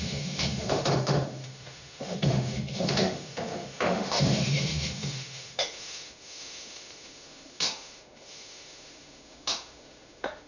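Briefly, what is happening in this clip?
Fried rice being stir-fried in a steel wok over a gas burner: steady sizzling, with the metal ladle repeatedly scraping and clanging against the wok.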